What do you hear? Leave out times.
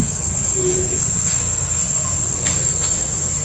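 Steady high-pitched insect drone over a low steady rumble.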